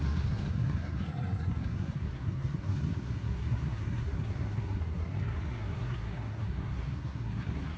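Several motorcycles riding slowly past close by, one after another, their engines running steadily at low revs.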